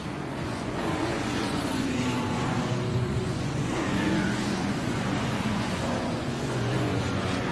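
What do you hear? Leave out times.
Ferrari Formula One car engines revving in the pit lane, the pitch climbing and falling again and again with several engines overlapping.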